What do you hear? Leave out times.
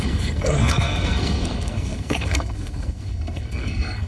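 Handling noise in a cramped crawlspace: a handful of sharp clicks and knocks with faint rustling, over a steady low rumble.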